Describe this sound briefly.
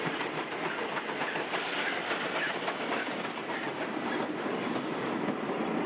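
SR 'Terrier' 0-6-0 tank engine No.2678 'Knowle' and its coaches approaching and running past, growing steadily louder, with the wheels clicking over the rail joints.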